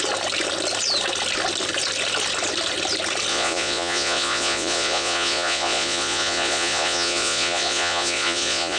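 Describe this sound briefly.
Water running steadily over the lip of a small stone fountain basin and splashing down in a constant trickle.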